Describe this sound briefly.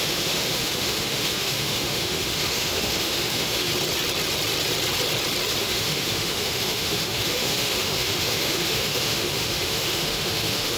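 Heavy rain falling on a moving car's windshield and roof, mixed with tyre noise on the wet road, heard from inside the car as a steady hiss over a low rumble.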